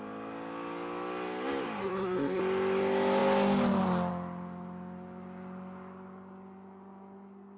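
A car driving past at speed: its engine note grows louder, wavers briefly in pitch about two seconds in, then drops in pitch as the car passes about four seconds in and fades away.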